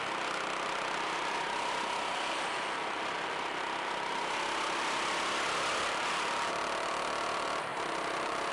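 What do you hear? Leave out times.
Honda CBX 250 Twister motorcycle's single-cylinder engine running.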